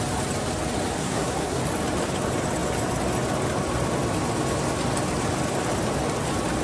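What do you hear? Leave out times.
Case 2388 combine harvester running steadily, the engine drone under a dense rushing hiss.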